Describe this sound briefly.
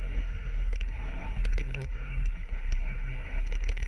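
BMW F800GS parallel-twin engine running as the bike rides along a dirt road. Wind rumbles on the bike-mounted microphone, and there is some clattering over the rough surface.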